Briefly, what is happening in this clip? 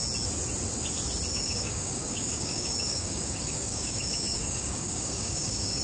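Cicadas singing in the trees.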